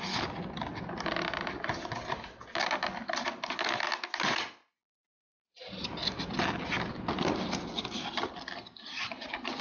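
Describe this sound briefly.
Cardboard packaging being opened and handled: rustling, scraping and sharp clicks as the box flaps are opened and the inner tray is slid out, in several stretches broken by short silences.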